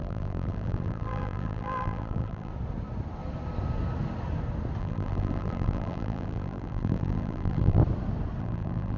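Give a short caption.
Busy road traffic with a double-decker bus passing close.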